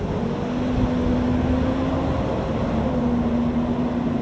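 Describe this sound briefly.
Diesel engine of a fire department EMS support truck pulling away and accelerating.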